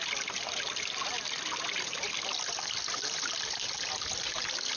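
Small solar-powered fountain pump spraying water up out of a tub, the spray splashing and trickling steadily back onto the water's surface.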